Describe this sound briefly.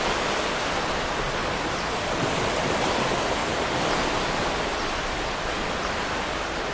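Ocean waves breaking gently on a shore.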